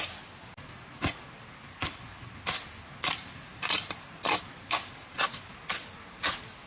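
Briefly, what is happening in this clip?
Repeated sharp strikes of a hand tool on wood.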